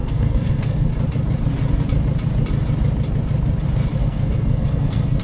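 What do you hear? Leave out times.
1941 Farmall H's four-cylinder engine running steadily, driving a PTO-powered Gehl corn chopper.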